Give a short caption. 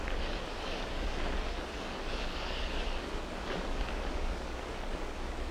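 Potting soil poured from a plastic bag into a flower pot: a faint rustling trickle that comes and goes, over the steady hiss and low hum of an old 16 mm film soundtrack.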